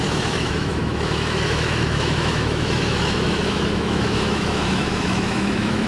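Heavy diesel truck engine labouring up a steep climb under load, a steady low drone mixed with road traffic. It cuts off abruptly near the end.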